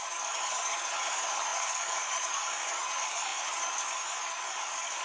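Steady crackling, fizzing noise of aquarium water churned by hands and air bubbles rising in a glass tank.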